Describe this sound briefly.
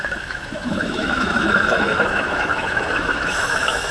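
Underwater sound picked up by a GoPro in its housing: a scuba diver's open-circuit regulator breathing close by, with three bursts of hiss and bubbling over a steady muffled water hiss.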